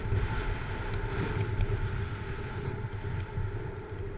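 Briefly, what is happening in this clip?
Wind rushing over a GoPro and a snowboard sliding and carving over groomed snow during a steady downhill run, a continuous rush that swells and eases a little with the turns.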